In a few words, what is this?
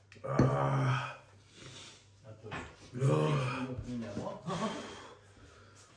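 human breathing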